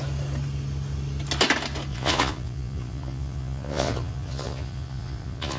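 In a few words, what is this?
crabs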